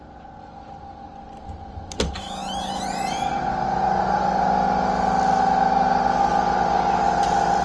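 A machine's steady pitched hum, faint at first, then rising in level after a sharp click about two seconds in and holding steady.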